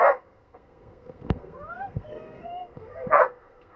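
A search dog barking twice, about three seconds apart, with high rising whines between the barks and a sharp knock midway.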